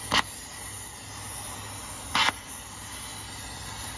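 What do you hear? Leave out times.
Oxy-fuel burning torch flame hissing steadily as it heats a truck's wheel nuts to free them.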